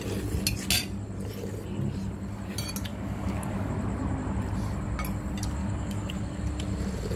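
Cutlery clinking and scraping against bowls and dishes during a meal, with a few sharp clinks, the loudest about half a second in.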